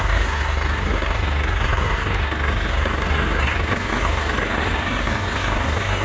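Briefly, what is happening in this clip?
Ford 5030 tractor's diesel engine running steadily as the tractor rolls over dried bean plants, threshing the beans out of the pods under its tyres.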